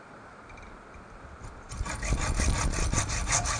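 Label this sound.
hacksaw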